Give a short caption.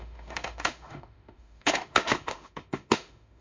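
Plastic VHS cases and videocassettes being handled: cases snapping open and shut and cassettes clacking against plastic, in an irregular run of sharp clicks and knocks with short clusters of rattling.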